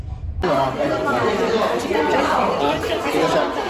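Crowd chatter in a busy restaurant: many voices talking over one another, with a few small clicks. It cuts in about half a second in, replacing a low car-cabin rumble.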